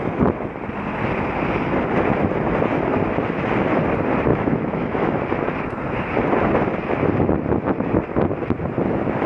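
Steady wind buffeting the microphone of a camera moving along a road, with a few brief knocks about half a second in and again near the end.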